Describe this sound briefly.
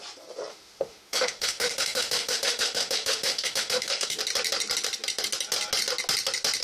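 An egg being beaten by hand in a plastic measuring jug.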